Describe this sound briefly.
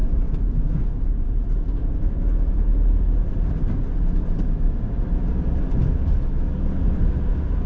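Van driving along at steady speed, heard inside the cabin: a continuous low rumble of engine and tyres on the road.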